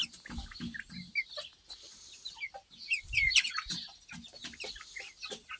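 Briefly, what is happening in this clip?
A flock of young backyard chickens, about two to three months old, clucking and peeping as they feed, the calls short and scattered.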